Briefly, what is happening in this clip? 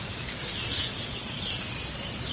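Steady high-pitched drone of insects.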